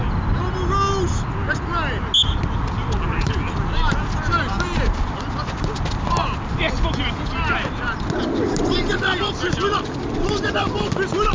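Footballers calling out and shouting to each other during a passing drill on a training pitch, mixed with the short knocks of a football being struck. A brief sharp high call stands out about two and a half seconds in.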